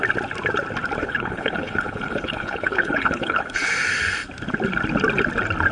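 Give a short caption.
A scuba diver breathing through a regulator underwater.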